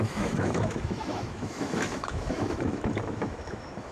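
Water splashing around a kayak on a river, with irregular knocks and splashes over a steady hiss of moving water and some wind on the microphone.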